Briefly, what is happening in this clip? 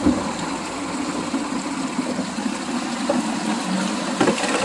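Spring water streaming from pipes into large plastic water jugs: a steady splashing hiss, with a few clicks and knocks.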